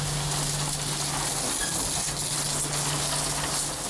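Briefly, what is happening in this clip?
Heavy brown paper strip rustling and crinkling as it is pulled and smoothed by hand across a metal conveyor bed, with many short crackles, over a steady low hum.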